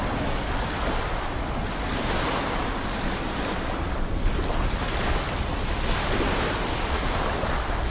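Jet engine noise from a Boeing 787 Dreamliner's two engines on a low display pass: a steady, broad rushing sound over a deep rumble. Wind buffets the microphone.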